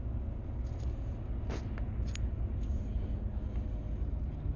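Scania truck's diesel engine and tyres heard from inside the cab while driving at steady speed: an even low rumble with a faint steady hum. A few light clicks come through in the middle.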